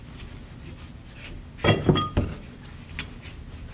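Cloth rubbing over a steel torque limiter plate, with a few metallic clinks about halfway through as the steel parts knock together and ring briefly.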